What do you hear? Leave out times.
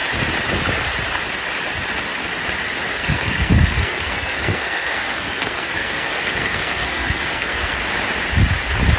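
Steady rain falling on wet pavement, an even hiss. A few dull low thumps come through.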